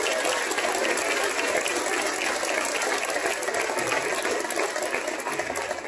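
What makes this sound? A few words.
applause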